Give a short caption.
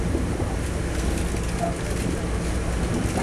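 Steady low running rumble of a Taroko Express TEMU1000 tilting electric train at speed, heard from inside the passenger car: wheels on rail and body noise.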